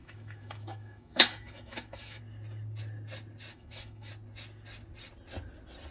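Steel blade nut being spun on by hand onto a riding-mower blade spindle bolt: a sharp metal click about one and a half seconds in, then a run of light, even ticks, about four a second, as the nut turns on the threads.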